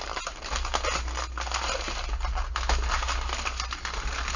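Small clear plastic zip bags of diamond-painting drills crinkling as they are handled and pulled apart, a continuous run of small crackles.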